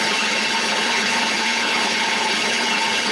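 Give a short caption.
A small workshop machine tool running steadily.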